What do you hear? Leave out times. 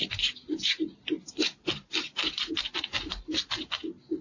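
Hands squishing and handling modeling clay: a quick run of small clicks and squishes.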